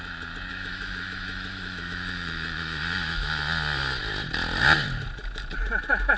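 Honda CRF250X single-cylinder four-stroke dirt bike engine labouring up a steep slope, its pitch sagging as it bogs down, then a loud clattering crash about four and a half seconds in as the bike goes over. An uneven sputtering follows.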